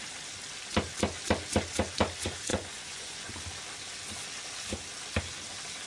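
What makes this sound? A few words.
knife chopping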